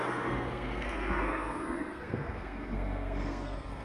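A car driving past close by: tyre noise and engine rumble swell to a peak about one and a half seconds in, then fade as it moves away down the road.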